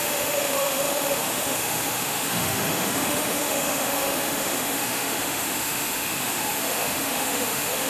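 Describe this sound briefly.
Steady mechanical drone and hiss with a constant low hum while a TIG arc burns on a 316 stainless steel pipe weld. It is unbroken and even throughout.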